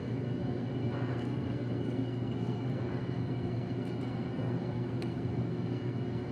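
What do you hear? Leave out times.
Steady hum of a restaurant dining room, with a few light clinks of a metal fork against a bowl.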